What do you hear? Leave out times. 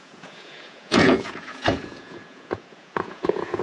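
Clicks and clatter of a Travel Buddy 12-volt oven being opened and its metal baking tray pulled out.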